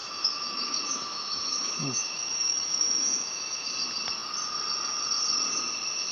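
Steady night chorus of crickets and other insects, several continuous trills at different pitches sounding together. There is a short low murmur about two seconds in.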